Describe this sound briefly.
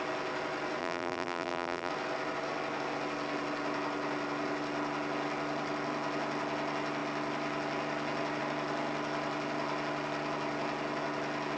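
Helicopter in level flight: a steady engine-and-rotor drone with constant whining tones, unchanging in level.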